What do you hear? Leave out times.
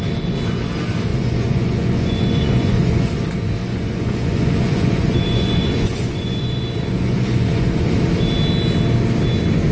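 Automatic pallet strapping line running: a powered roller conveyor and a Newell strapping machine with a Signode head make a steady low machine drone.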